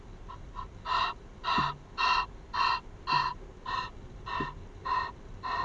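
Egyptian goose calling: a regular series of about ten short calls, a little under two a second, starting about a second in.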